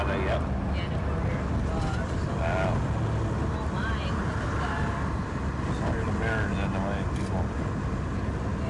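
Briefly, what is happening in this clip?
Steady low rumble of a semi truck's diesel engine and tyres, heard inside the cab while it drives down the highway.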